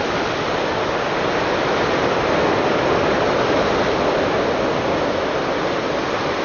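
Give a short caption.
Ocean surf breaking on a sandy beach: a steady wash of noise with gentle swells.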